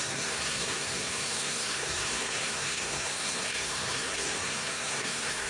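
Tap water running steadily from a bathroom faucet into a sink while lathered hands are rubbed and rinsed under the stream.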